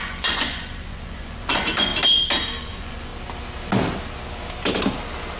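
Steel parts of a Liftomatic drum-handler clamping unit knocking and clanking as the upper block is worked out of the frame and handled on the workbench. There are a few separate knocks, a quick cluster about one and a half seconds in with a short ringing note, and single clanks about three and a half and four and a half seconds in.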